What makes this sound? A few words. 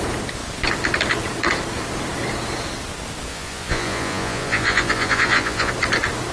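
keyboard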